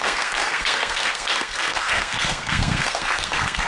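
A small group of people applauding, with many hand claps overlapping irregularly.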